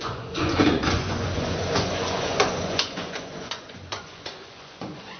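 KONE lift arriving at the landing: a steady hum stops about a second in, then a run of clicks and knocks as the manual swing hall door is unlatched and pulled open.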